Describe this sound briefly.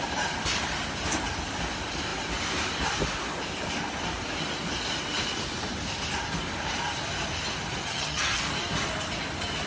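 Automatic six-head pneumatic paint filling machine and its can conveyor running: a steady mechanical running noise with a handful of sharp clacks at irregular intervals.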